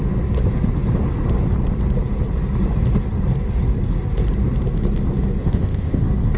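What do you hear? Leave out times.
Wind rushing over the microphone of a bicycle-mounted camera at about 27 mph, a steady low rumble.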